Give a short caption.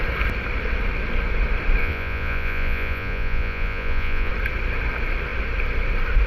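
River current rippling and rushing around a kayak's hull in a choppy riffle, with wind rumbling on the microphone.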